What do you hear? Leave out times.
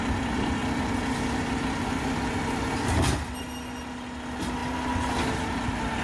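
Garbage truck engine running.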